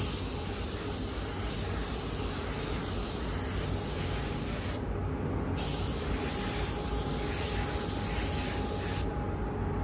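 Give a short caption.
Compressed-air paint spray gun hissing steadily as paint is sprayed onto a motorcycle helmet, with two short breaks where the trigger is let off.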